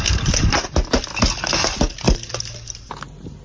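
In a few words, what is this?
lighters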